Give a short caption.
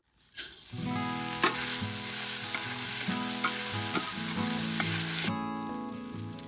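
Stir-frying in a large metal wok. Hot oil and food sizzle while a metal spatula scrapes and clacks against the pan, in two loud stretches with a quieter gap with a few clinks between them.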